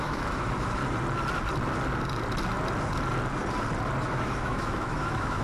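Steady road and engine noise inside a car cruising at highway speed, picked up by a dashcam microphone. It is loud and unchanging, a constant rumble and hiss with no distinct events.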